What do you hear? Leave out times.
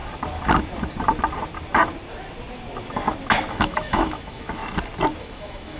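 Kitchen handling sounds during the preparation of whole catfish: irregular light knocks, clicks and rustles.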